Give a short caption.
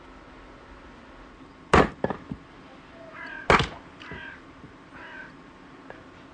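Firewood being chopped with an axe: sharp wooden cracks at irregular intervals, some single and some in quick runs of two or three.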